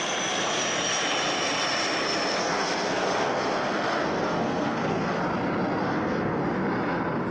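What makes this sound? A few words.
jet aircraft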